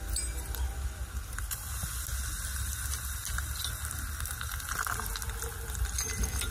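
Oil sizzling faintly in a miniature clay pot as a tempering of seeds, dry red chilli, curry leaves and onion fries, with scattered small crackles and pops.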